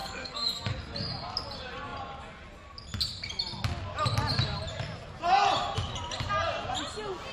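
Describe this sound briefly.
Basketball game in a gym: the ball dribbling and bouncing on the hardwood court under a steady hubbub of players' and spectators' voices and shouts.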